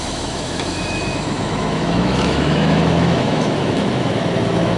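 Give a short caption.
Diesel engine of a 2000 Freightliner FLD 112 semi tractor heard from inside the cab, driving at low speed.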